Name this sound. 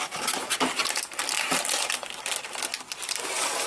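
plastic bag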